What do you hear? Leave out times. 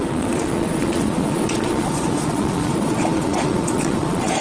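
Cat eating wet food from a stainless-steel bowl: soft, irregular chewing and lapping clicks.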